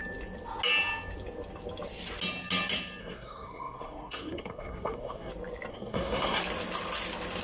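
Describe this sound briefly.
Metal ladle stirring rice and vegetables in an aluminium cooking pot: irregular scraping with several sharp clinks of metal on metal.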